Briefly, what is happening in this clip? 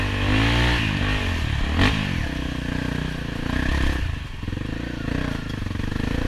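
Enduro dirt bike engine running under way, the revs rising and falling continually as it is ridden along a dirt trail, with clatter from the bike.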